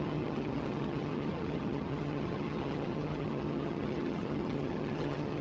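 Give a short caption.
Steady cab noise of a Kenworth T680 semi truck cruising at highway speed: the Paccar MX13 inline-six diesel running under steady tyre and road noise.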